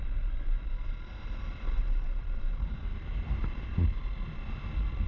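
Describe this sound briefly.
Motorcycle riding along a road: engine running under a heavy, steady low rumble.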